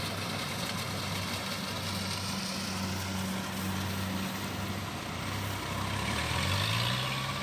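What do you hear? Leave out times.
Diesel engines of rice-harvest machinery, a combine harvester and a sack-laden transporter, running steadily with a pulsing beat.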